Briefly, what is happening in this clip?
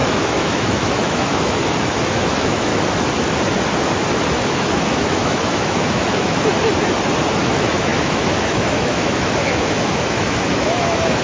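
Stream water rushing steadily over rocks and boulders in the rapids below a waterfall, an unbroken even rush.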